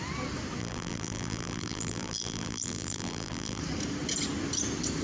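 A string of short, high-pitched chirping animal calls, each rising and falling, coming in small groups from about one and a half seconds in, over a steady low background hum.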